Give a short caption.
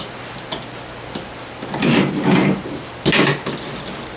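Small plastic Transformers toy cars being set down and pushed along a hard tabletop.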